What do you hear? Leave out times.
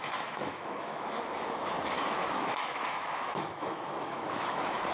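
Ice hockey play: skate blades scraping and carving on the ice, with sharp clacks of sticks and puck now and then.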